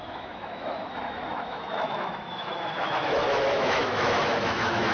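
Jet noise from two F-35C fighters' F135 turbofans flying overhead, growing much louder about three seconds in. A thin high whine rides on top early on and falls slightly in pitch.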